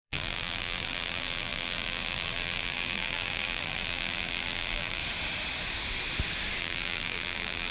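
Steady rush of a waterfall pouring over rock ledges into a pool, an even hiss-like roar, after a brief dropout right at the start.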